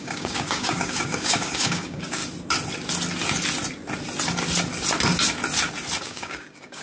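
Wire whisk beating mango pulp into a semolina cake batter in a stainless steel bowl, its wires clicking and scraping against the steel in a quick, uneven run. The beating pauses briefly near the end.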